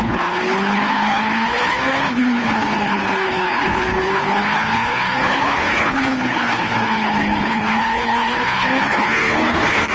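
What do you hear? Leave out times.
GP2 car's Mecachrome V8 heard onboard at racing speed.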